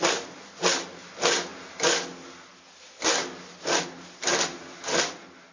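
Clump of eiderdown rubbed hard against a wire-strung wooden cleaning sieve: eight rubbing strokes about two thirds of a second apart, in two runs of four with a short pause between. It is the traditional hand cleaning of eiderdown, working dirt and loose feathers out through the wires.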